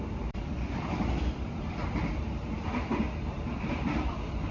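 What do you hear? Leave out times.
Passenger train running, heard from inside the carriage.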